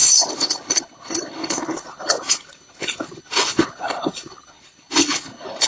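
Wood crackling and popping as a split-log Swedish torch burns: a loud cluster of snaps right at the start, then scattered sharp pops and small crackles.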